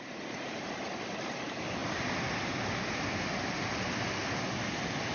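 Fast, flood-swollen river rushing over a waterfall: a steady wash of water noise that grows a little louder over the first couple of seconds, then holds.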